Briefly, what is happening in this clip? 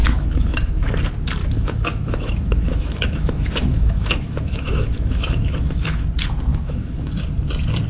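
Close-miked mouth sounds of a person biting and chewing soft suki-style fish balls and fish cakes, with many small clicks throughout.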